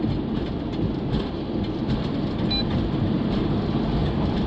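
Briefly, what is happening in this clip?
Steady road noise inside a moving car's cabin: a low rumble of tyres and engine.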